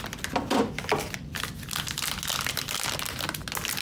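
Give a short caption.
Foil ink-cartridge pouch crinkling and crackling as it is handled and pulled away from the cartridges.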